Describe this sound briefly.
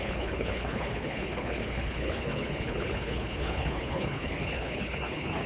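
Steady exhibition-hall background noise: a low hum under a murmur of distant voices, with no close speech.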